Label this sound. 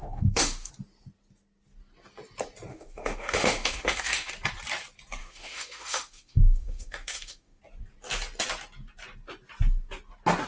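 cellophane wrapper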